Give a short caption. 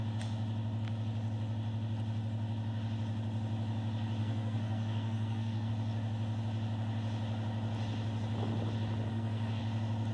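Class 55 Deltic diesel locomotive running at rest on its twin Napier Deltic two-stroke opposed-piston engines: a steady, loud, low drone with a higher hum above it.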